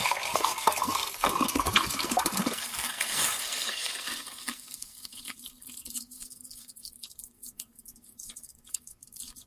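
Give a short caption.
Liquid poured from a plastic soda bottle into a clear plastic cup.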